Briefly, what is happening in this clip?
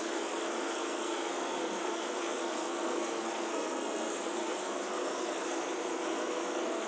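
Wood-Mizer LT10 portable bandsaw mill running steadily as its band blade saws the first cut down a hemlock log.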